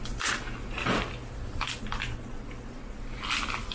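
Zip-top plastic bag of oobleck crinkling in a handful of faint, brief crackles, spaced irregularly, as hands squeeze the air out of it and press along its zip seal.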